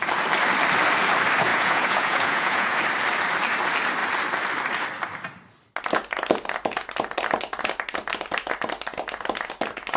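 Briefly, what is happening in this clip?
Audience applause.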